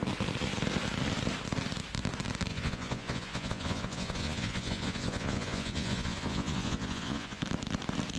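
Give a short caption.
Pyrotechnics going off.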